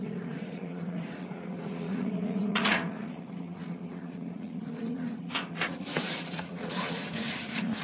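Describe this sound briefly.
Bristle brush stroking wood stain onto a grooved wooden panel.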